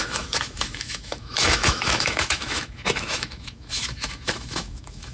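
Rustling and small clicks of a plastic packet of microfiber swabs being handled and a swab drawn out, with a sharper crackle about one and a half seconds in.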